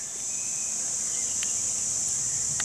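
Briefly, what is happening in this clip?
Steady high-pitched insect chorus in summer woodland, a constant buzzing drone.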